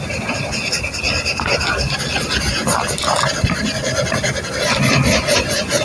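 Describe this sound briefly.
Soft, faint rubbing and scratching of a blending tool smudging graphite pencil shading on paper, with a few small clicks.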